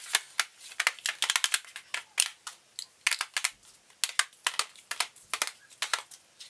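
Eyeshadow palettes, cardboard and plastic cases, being set down and stacked on top of one another on a hard floor: a quick, irregular run of clacks and taps.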